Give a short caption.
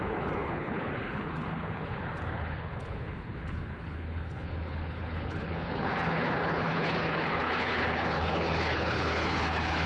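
Twin-engine propeller aircraft climbing out and passing overhead.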